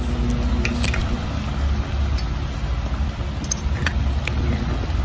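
Chicken simmering in achuete water in a steaming stock pot: a steady hiss with a few light pops and ticks, the sharpest about a second in.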